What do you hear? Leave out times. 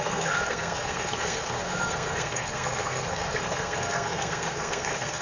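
Thick karahi gravy bubbling and sizzling steadily in a wok.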